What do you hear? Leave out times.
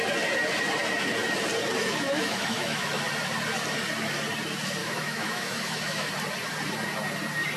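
Outdoor ambience: a steady wash of noise with indistinct distant voices.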